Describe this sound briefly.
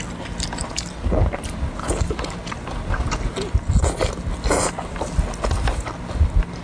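Close-miked eating: biting into and chewing braised lamb colon, with wet mouth clicks, smacks and dull low knocks coming in irregular bursts.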